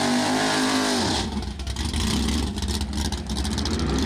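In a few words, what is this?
race car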